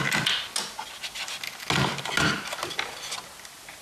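A small screwdriver clicking and scraping as it backs out a screw from an iMac G5's plastic blower fan. Then, about two seconds in, come a couple of louder knocks as the loose fan housing is handled and lifted off its metal mounting.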